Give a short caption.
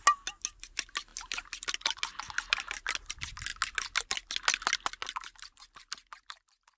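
A metal fork beating eggs in an enamelware bowl.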